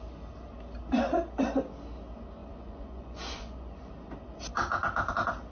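A woman coughing from bleach fumes she has been breathing in: two short coughs about a second in, a breath a little later, then a quick run of about eight short sounds near the end.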